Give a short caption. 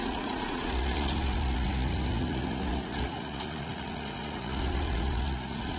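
Mahindra Yuvo 575 DI tractor's four-cylinder diesel engine labouring as the tractor climbs a steep dirt bank.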